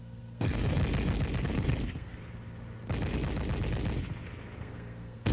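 7.62 mm M73 tank machine gun firing on full automatic in rapid bursts: two bursts of a second or so each, and a third starting near the end.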